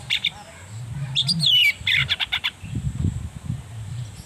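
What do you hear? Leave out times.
Juvenile long-tailed shrike (cendet trotol) singing its rapid, high chattering twitter ('ngriwik') in short bursts.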